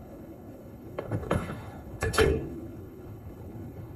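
Skillet knocking against the stove grate as it is tilted to spread the oil: a couple of light knocks a little over a second in, then a louder metallic clank about two seconds in that rings briefly.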